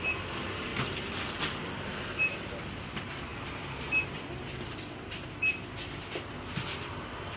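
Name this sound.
barcode scanner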